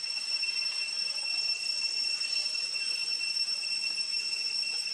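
Steady high-pitched insect drone, one unwavering buzzing tone that neither pulses nor fades.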